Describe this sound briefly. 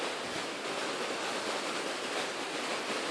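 A fast creek rushing over boulders in a steady, even whitewater roar.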